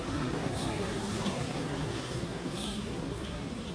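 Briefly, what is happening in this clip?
A motor vehicle's engine runs with a loud, steady rumble that slowly eases, with short high chirps scattered over it.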